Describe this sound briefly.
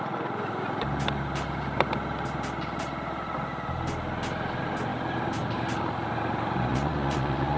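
Motorcycle engine running steadily while riding along a dirt road.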